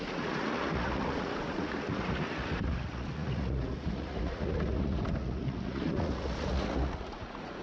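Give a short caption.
Wind gusting on the microphone, over choppy water lapping and splashing against a plastic kayak's hull as the kayak is pushed out through the shallows. It starts abruptly a moment in.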